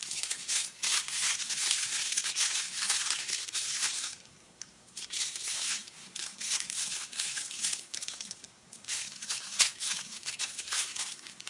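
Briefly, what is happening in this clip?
A puppy chewing and shaking a plush toy, its crinkly inside crackling in quick, irregular bursts.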